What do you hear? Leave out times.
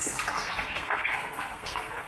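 A man eating with his fingers: chewing and small scattered clicks and smacks from hand and mouth, over a steady rushing hiss.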